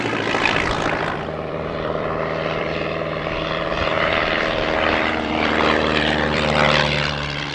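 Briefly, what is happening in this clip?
Single-engine piston propeller aircraft flying past at an air display.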